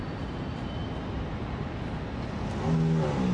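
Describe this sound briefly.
Steady rumble of a running motor vehicle.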